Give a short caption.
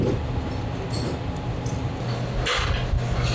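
Dishes and utensils clinking and clattering at irregular moments, over a steady low hum of kitchen machinery.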